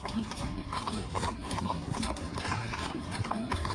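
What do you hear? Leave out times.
Hooves of a pair of carriage horses clip-clopping on a paved road, a steady, even run of strikes.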